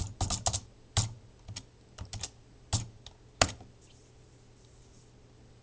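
Typing on a computer keyboard: a quick run of keystroke clicks, then a few scattered taps, a pause of about two seconds, and typing again just at the end.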